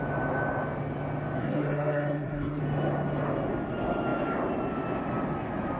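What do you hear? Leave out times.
MC-21 airliner's twin turbofan engines passing overhead in a display flight.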